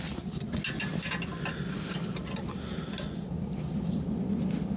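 A few sharp, irregular metallic clicks and taps of hand work on a small part of a sawmill saw head being squeezed shut, over a steady low hum.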